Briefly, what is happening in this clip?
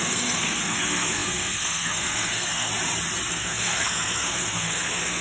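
Bathroom sink faucet running steadily, its stream of water pouring into the basin.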